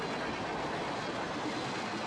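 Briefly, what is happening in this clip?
CSX freight train cars rolling steadily past at close range: a continuous rush of steel wheels on rail, with clickety-clack over the rail joints and faint, shifting wheel squeal.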